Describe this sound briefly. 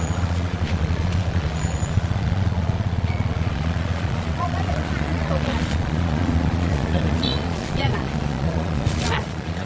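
Busy street-market ambience: motorbike and road traffic running steadily, with people talking in the background.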